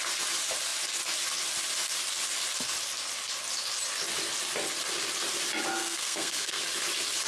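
Sliced onions sizzling as they fry in hot oil in a metal kadai, with a wooden spatula stirring them and scraping and knocking against the pan now and then.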